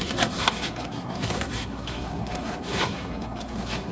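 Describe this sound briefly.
Crisp cooked bacon being cut up on a paper plate.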